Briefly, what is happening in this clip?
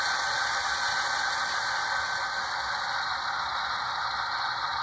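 Sound-equipped HO scale GE ES44AC model locomotive playing its diesel engine sound through its small onboard speaker.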